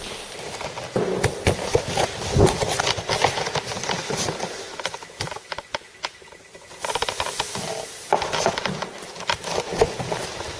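Irregular clicks, taps and scuffs of a T-bar floor-finish applicator being worked along a hardwood floor, with a quieter spell about halfway through.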